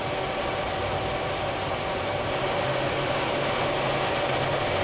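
Steady workshop background noise: an even hiss with a low hum, growing slightly louder near the end.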